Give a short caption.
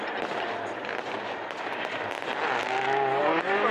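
Rally car engine accelerating hard through a bend and up through the gears, revs climbing and dropping sharply at an upshift, with sharp pops and crackles throughout.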